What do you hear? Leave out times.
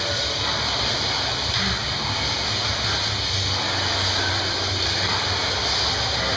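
Rowing machine's flywheel whirring under hard rowing, the whoosh swelling and fading with each pull stroke.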